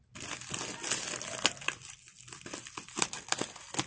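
Plastic parcel wrapping being handled and pulled open, crinkling with irregular sharp crackles, starting about a third of a second in.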